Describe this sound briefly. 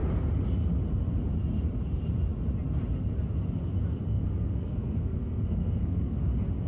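Train running at speed, heard from inside the carriage as a loud, steady low rumble.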